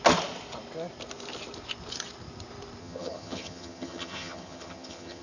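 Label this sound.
cordless drill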